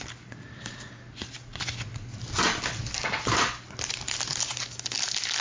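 Foil trading-card pack wrapper crinkling in the hand. It is sparse at first, with two louder crackles about two and a half seconds in, and becomes continuous crinkling near the end.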